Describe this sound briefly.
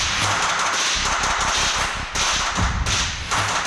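Rapid suppressed gunfire from two guns at once, a 9mm MP5 on a three-lug suppressor mount and a 16-inch 5.56 rifle with an Omega suppressor, the shots running together in the echo of an indoor range.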